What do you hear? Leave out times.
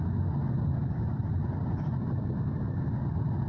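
Steady rumble of a Jaguar XJL driving at motorway speed, heard from inside the cabin: tyre, road and engine noise.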